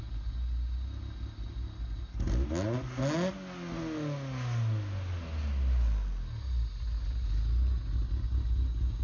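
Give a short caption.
B20-swapped Honda Civic's 2.0-litre four-cylinder running through a 2.25-inch header, test pipe and Yonaka exhaust: idling.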